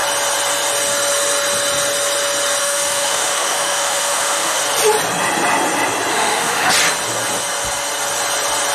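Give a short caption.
Electric balloon inflator running steadily as latex balloons are filled one after another, with a few short clicks and rubbing as the balloons are handled.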